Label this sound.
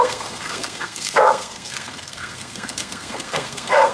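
dog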